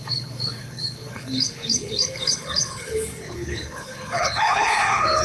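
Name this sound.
rooster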